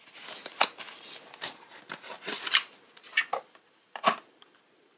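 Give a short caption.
Red cardboard envelope from a OnePlus 7 phone box being handled and opened by hand: card rubbing, scraping and snapping as the flap is opened and a card is slid out.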